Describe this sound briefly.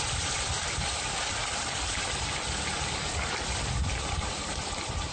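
Chunks of raw beef sizzling in hot oil in a large aluminium karahi, with scattered crackling pops; the sizzle slowly fades. A low rumble runs underneath.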